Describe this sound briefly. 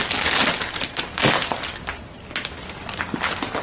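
A clear zip-lock plastic bag and a packet of rolled oats crinkling and rustling as they are handled and the oats are moved from the torn packet into the zip-lock bag.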